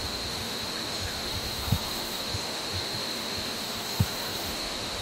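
Steady insect chorus in the bush: a constant high-pitched drone over a soft background hiss, with two faint low knocks about one and a half and four seconds in.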